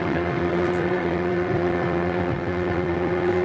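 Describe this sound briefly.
JR 117 series 100-subseries electric train running, heard from inside the passenger car: the whine of its DC traction motors and gears over the rumble of the wheels.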